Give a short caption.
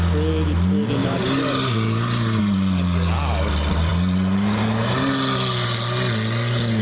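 Lamborghini Aventador S Roadster's V12 idling steadily.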